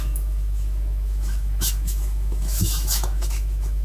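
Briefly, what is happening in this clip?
A cloth kitchen towel rustling as it is spread over a pot and folded up over the lid, with several light knocks as the lid is set down and handled.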